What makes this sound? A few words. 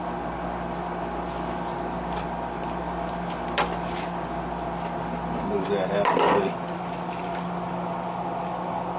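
handling noise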